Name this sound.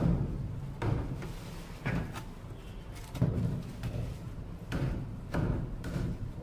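cleaver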